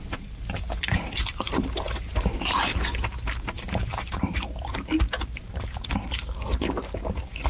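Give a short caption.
Close-miked eating sounds: a spoon scraping and clinking in a stone pot, and chewing of loach soup with rice, with several louder mouth sounds along the way.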